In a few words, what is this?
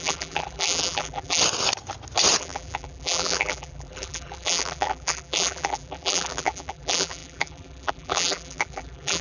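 ferro rod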